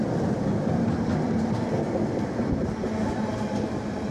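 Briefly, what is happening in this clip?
Intermodal freight train's container flat wagons rolling past at speed: steady heavy wheel-on-rail rumble with occasional sharp clicks.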